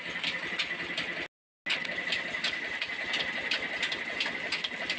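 Village motor-driven flour mill (atta chakki) running steadily while grinding grain into flour, with a constant whine and a regular rapid ticking about three times a second. The sound drops out completely for about a third of a second around one and a half seconds in.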